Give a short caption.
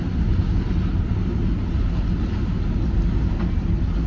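Train rolling by with a steady low rumble.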